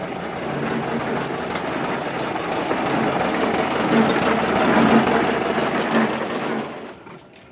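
Small narrow-gauge diesel locomotive engine running and growing louder as it passes close by, then cutting off abruptly about six and a half seconds in. After the cut, a much quieter, rapid mechanical ticking from a steam roller's engine.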